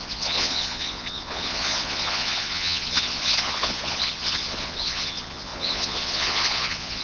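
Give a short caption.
Water splashing and sloshing as a kayaker rolls a red kayak over and back up again and again.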